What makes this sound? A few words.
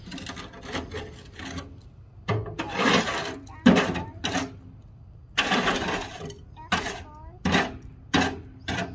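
shovel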